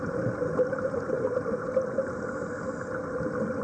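Muffled, steady motor drone heard underwater, with a constant hum and no change in pitch.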